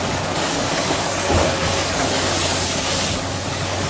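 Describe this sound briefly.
Fast-flowing floodwater rushing steadily, with the diesel engine of a hydraulic crawler excavator standing in the current running underneath as a low, steady hum.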